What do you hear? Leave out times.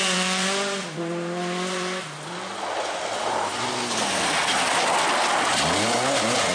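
Rally car engine revving hard on a gravel stage, its pitch climbing and dropping through the gears as the car slides past, with loose gravel spraying and tyres scrabbling.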